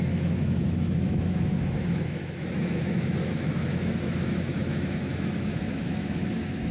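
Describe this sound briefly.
Trailer-mounted generator engine running with a steady hum.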